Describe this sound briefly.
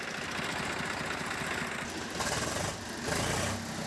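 Swaraj 735 FE tractor's three-cylinder diesel engine idling steadily, freshly reassembled after a repair for water getting into the engine.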